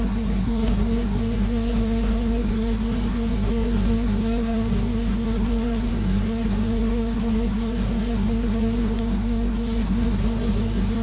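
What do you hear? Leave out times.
Steady electrical hum made of several constant tones over an even hiss, unchanging throughout, with no street or tram sound.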